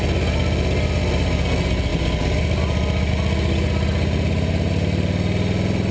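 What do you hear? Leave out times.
Harley-Davidson V-twin motorcycle engine running under way, with a steady rush of wind and road noise. The engine note climbs.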